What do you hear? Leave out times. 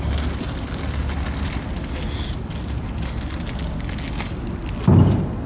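Small metal mounting hardware jingling and rustling in a plastic bag as it is handled, with light clicks throughout.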